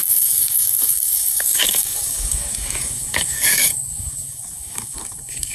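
Food frying in shea butter on a hot stone slab, sizzling, with light clicks of a wooden spatula. There is one sharp knock a little past halfway, and the sizzle is fainter after it.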